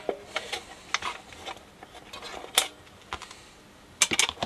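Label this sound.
metal parts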